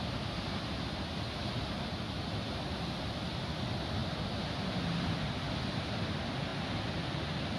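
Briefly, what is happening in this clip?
Steady wind on the microphone mixed with the rumble of large ocean surf breaking offshore, an even roar with no distinct events.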